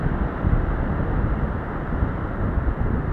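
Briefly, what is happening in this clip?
Strong onshore wind buffeting the microphone.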